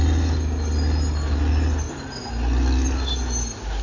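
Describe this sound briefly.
Caterpillar D6R XL bulldozer's diesel engine running with a loud, low drone.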